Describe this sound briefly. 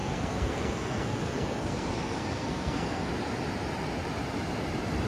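Ocean surf breaking and washing up the beach.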